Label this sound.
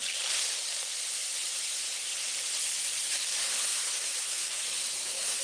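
frying onion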